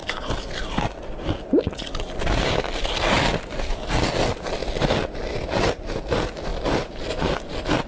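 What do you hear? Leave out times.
Soft freezer frost being bitten and chewed close to the microphone: a dense, unbroken run of crisp crunching and crackling.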